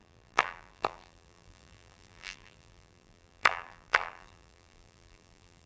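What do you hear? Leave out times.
Sharp knocks struck against the trunk of a young snow-laden spruce to shake its snow down.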